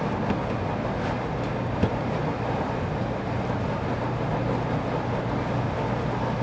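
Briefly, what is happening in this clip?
A few clicks and knocks from hand tools, a folding hex-key set and a screwdriver, working at the cord entry of a DeWalt angle grinder.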